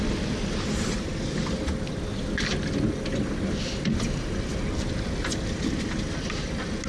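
A small fishing boat's outboard motor idling as a steady low rumble, with a few short knocks and clicks around the middle and near the end.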